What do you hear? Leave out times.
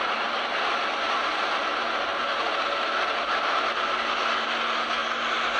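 Airliner engines running at an airport.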